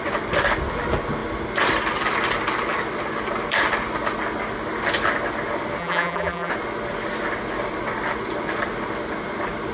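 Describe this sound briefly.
Plastic balls rolling and clacking around the tracks of a tiered ball-track cat toy as a kitten bats at them: scattered clicks and rattles.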